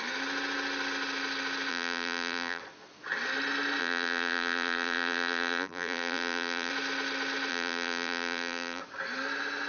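Create RC5-3 antenna rotator's motor and gear train running with a steady hum and gear whine, its housing open. It runs in four spells of about three seconds with brief stops between, and each spell starts with a short rise in pitch as the motor spins up.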